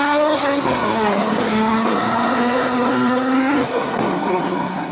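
Hillclimb race car engine revving hard as it accelerates away, the pitch climbing through the gears with an upshift about a second in. Near four seconds in the revs fall off with a single sharp crack, and the engine note settles lower.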